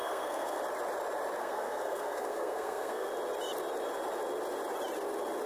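Airliner jet engines at takeoff power heard inside the passenger cabin: a loud, steady rushing noise.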